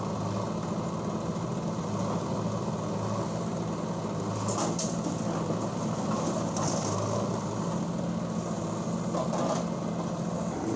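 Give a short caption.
Diesel engines of a JCB 3DX backhoe loader and tractors running steadily while the backhoe digs and loads earth.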